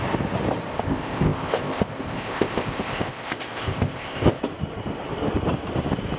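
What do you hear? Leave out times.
Diesel railcar running, heard from on board: a steady engine drone under wheels clicking and rattling over the rails.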